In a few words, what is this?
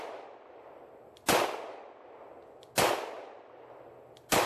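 pistol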